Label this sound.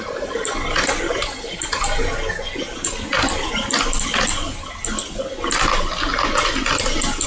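mouse click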